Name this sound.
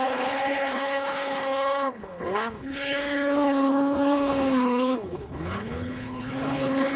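snowmobile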